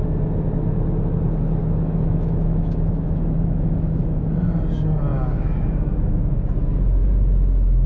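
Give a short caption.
Heavy truck's engine running steadily, heard from inside the cab as it drives off.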